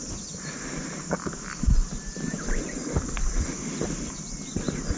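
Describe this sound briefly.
Cicadas droning steadily at a high pitch.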